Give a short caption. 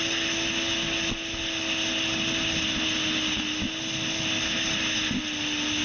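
Polaris jet ski's engine running at a steady high cruising pitch, over a steady rush of wind and water noise.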